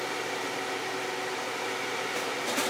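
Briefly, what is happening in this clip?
A motorcycle crusher runs steadily with a constant mechanical hum and whine.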